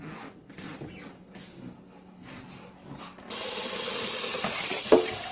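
A few soft taps. Then, about three and a half seconds in, a kitchen tap is turned on and water runs steadily into a stainless steel bowl in the sink, with one brief louder sound near the end.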